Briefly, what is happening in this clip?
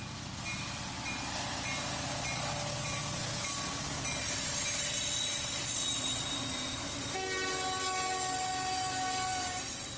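CN freight train approaching and passing.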